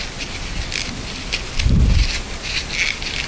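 A wad of tissue rubbing and scrunching against the inside of a plastic TV-remote shell, wiping liquid out of it, with short scratchy rustles and small clicks. A dull low thump of handling comes about two seconds in.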